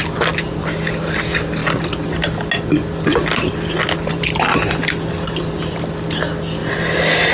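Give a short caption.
A person chewing spicy green-lipped mussels.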